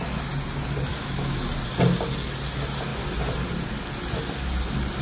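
Chopped spinach and dill greens sizzling in a non-stick pan as a spatula stirs and tosses them, with one sharp knock of the spatula against the pan about two seconds in.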